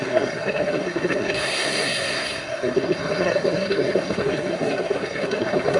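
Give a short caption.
A scuba diver breathing through a regulator underwater.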